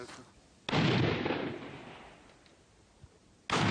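Two shots from a magazine-fed shotgun, about three seconds apart, each a sharp report followed by a long fading echo.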